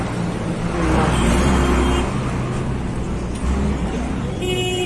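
Road traffic: a steady low engine rumble and a vehicle passing about one and a half seconds in, then a horn honking for about a second near the end.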